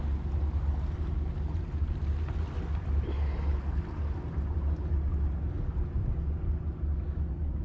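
Wind buffeting the microphone in a steady low rumble, with the wash of waves against shoreline rocks beneath it.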